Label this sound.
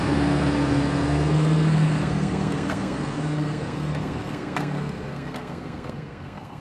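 bus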